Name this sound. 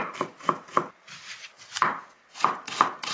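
knife chopping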